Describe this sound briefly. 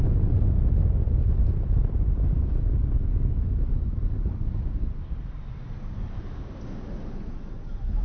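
Car driving on city streets.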